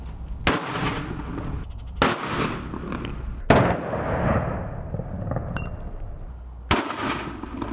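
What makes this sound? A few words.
pistol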